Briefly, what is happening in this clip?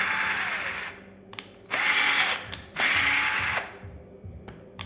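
SmartBuy 12 V cordless drill-driver driving a wood screw into a wooden plank in about five short runs. Each run whirs up, holds and winds down, with pauses between the trigger pulls.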